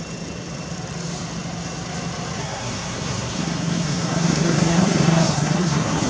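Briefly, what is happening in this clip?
Outdoor background of people's voices and passing motor traffic.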